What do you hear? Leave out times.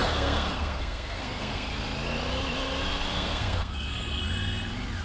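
Road traffic heard from a moving motorcycle: a steady low rumble of engine and wind.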